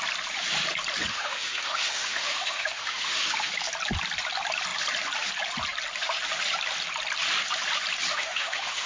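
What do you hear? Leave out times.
A small forest stream trickling steadily.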